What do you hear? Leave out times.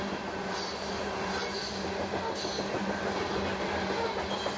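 Loaded coal hopper cars of a freight train rolling past on steel wheels, a steady heavy rumble and rattle. In a couple of stretches the wheels click over the rail joints in a quick even rhythm.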